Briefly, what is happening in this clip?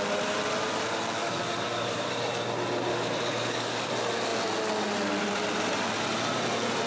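Tractor engine driving a PTO fodder chopper, running steadily while the cutter head chops green maize for silage. The pitch sags and recovers several times as fodder is fed in and the load comes on.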